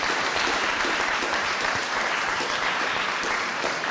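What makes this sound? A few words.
applause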